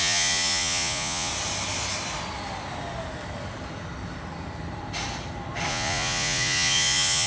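Street traffic: two vehicles pass, each a swell of hiss with a faint sliding engine whine, over a steady low rumble.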